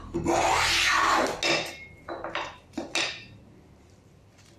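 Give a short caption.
Hand plane shaving a wooden board.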